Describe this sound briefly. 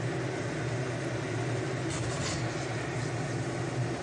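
An egg frying in a wok on a gas stove: a steady sizzle over a low hum.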